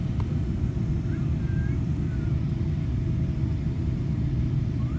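Steady low rumble of a jet airliner's engines and airframe heard from inside the passenger cabin, with a faint steady hum above it.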